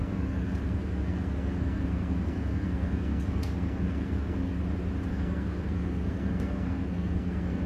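Steady low mechanical hum with a few faint, short clicks.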